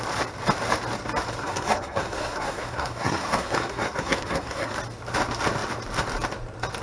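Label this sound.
plastic bag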